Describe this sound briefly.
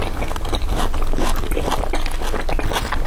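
Close-miked biting and chewing of a large dumpling with a crisp fried wrapper: crunching, clicks and wet mouth sounds.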